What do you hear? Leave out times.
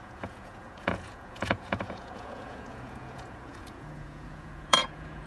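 A spoon scraping and tapping while scooping seeds and pulp out of a vegetable: a scattered series of short scrapes and clicks.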